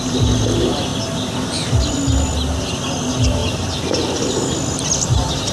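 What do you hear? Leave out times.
Outdoor ambience of steady insect trilling with a few faint, short bird calls, broken by repeated low thumps on the microphone.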